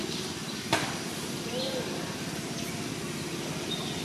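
Outdoor ambience: a steady low rumble with a few faint, short high chirps and one sharp click about a second in.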